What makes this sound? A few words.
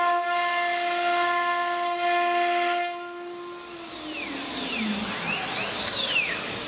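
CNC router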